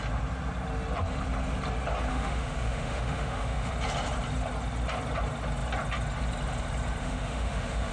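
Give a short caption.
Several hydraulic excavators' diesel engines running steadily, with scattered knocks and clanks throughout.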